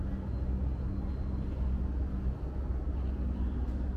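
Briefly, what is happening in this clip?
A steady low mechanical hum, with a faint steady tone above it.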